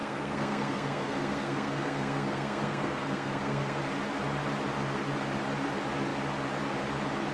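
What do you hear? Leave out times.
Large Mastercraft metal-caged floor fan running steadily: an even rush of air with a low hum from the motor underneath.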